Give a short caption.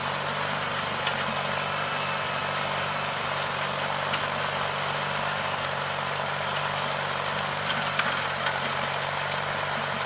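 John Deere 316 garden tractor's Onan B43 twin-cylinder engine running steadily under load while it drives a rear-mounted hydraulic rototiller through the soil.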